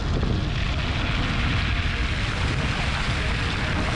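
Car driving at speed: a steady low rumble of engine and road with tyre and wind hiss, the hiss growing stronger about a second in.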